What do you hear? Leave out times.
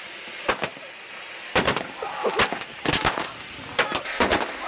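Ground fireworks going off: more than a dozen sharp firecracker bangs at irregular intervals, some in quick clusters, over the steady hiss of spark fountains.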